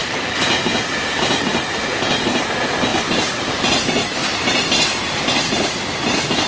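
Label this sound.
freight train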